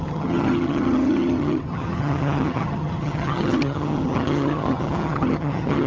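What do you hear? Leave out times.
A four-stroke motocross bike's engine at race pace, heard from the rider's helmet, revving up and falling back over and over as it is ridden hard through corners and jumps.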